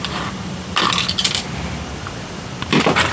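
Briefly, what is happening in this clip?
Small clicks and clinks of a hand wire stripper-crimper and loose crimp terminals being handled.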